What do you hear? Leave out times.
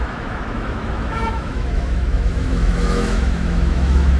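City street traffic.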